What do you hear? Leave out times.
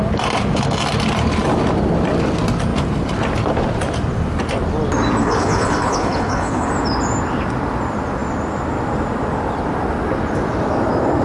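Outdoor ambience with a steady low background rumble.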